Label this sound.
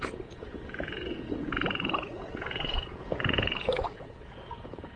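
frog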